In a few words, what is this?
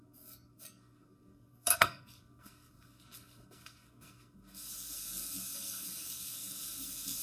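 water tap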